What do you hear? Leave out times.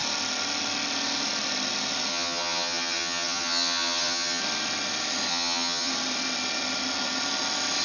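CNC wood-turning bead-making lathe running, its spindle whine and the cutters and drill bit cutting into a spinning wooden blank.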